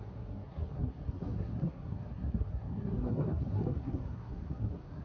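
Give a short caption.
Wind buffeting the microphone over the low drone of road and engine noise while riding through light street traffic, with a few louder swells as nearby vehicles pass.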